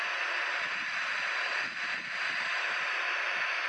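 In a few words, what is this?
radio static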